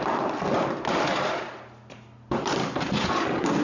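Two loud bursts of rushing, hiss-like noise, each starting suddenly and fading out over about a second and a half, the second coming about half a second after the first has died away.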